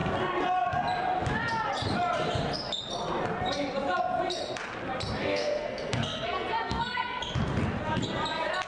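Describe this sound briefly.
A basketball being dribbled and bouncing on a hardwood gym floor during play, under steady voices and shouts from players and spectators, echoing in the gym.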